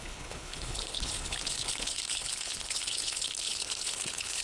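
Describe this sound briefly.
Water splashing and trickling.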